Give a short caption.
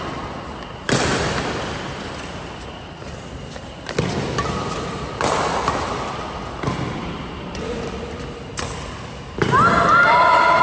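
Badminton rackets striking a shuttlecock in a rally, about half a dozen sharp strikes echoing in a large hall.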